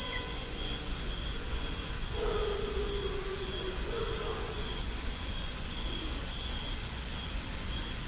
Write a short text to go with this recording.
Insects, Binaural recordings, Sony PCM D100+ Soundman OKM II